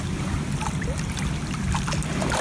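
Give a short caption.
Shallow seawater splashing and sloshing irregularly as a person moves and kicks in it.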